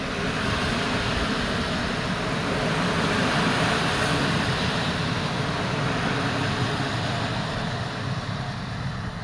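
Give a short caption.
Locomotive-hauled passenger train passing close along a station platform.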